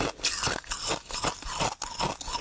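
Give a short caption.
Ice set with basil seeds being bitten and chewed: dense, rapid crunching and crackling of ice in the mouth, without pause.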